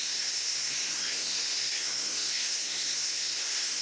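Steady high-pitched insect chorus, an unbroken shrill hiss that holds level throughout.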